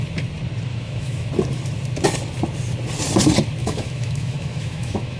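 Comic books and a cardboard shipping box being handled: a few short rustles and knocks, the loudest about three seconds in, over a steady low hum.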